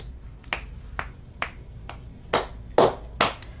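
About eight sharp, separate clicks made by hands, unevenly spaced, the later ones louder.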